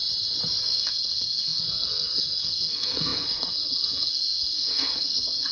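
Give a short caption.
Steady high-pitched insect chorus.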